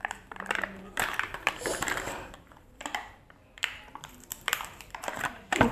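Snack packaging handled in the hands: crinkling and rustling in short bursts, with small clicks and taps, pausing briefly around the middle.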